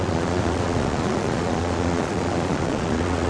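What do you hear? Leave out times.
Ocean surf breaking on a rocky shore: a loud, steady rush of waves and foam.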